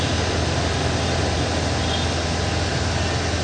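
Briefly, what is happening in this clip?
Steady low mechanical hum with a hiss over it, unchanging throughout.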